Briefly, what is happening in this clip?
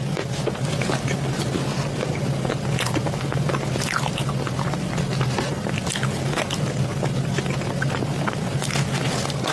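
Close-miked eating sounds: soft bites and chewing of a cake with scattered small clicks.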